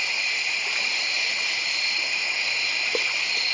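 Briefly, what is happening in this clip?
Night insect chorus: a steady high-pitched drone.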